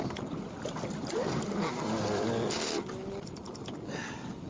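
Handling and movement noise of a person shifting about a fishing boat's deck, with knocks and rustles over wind on the microphone. It gets louder for a second or so about a second in.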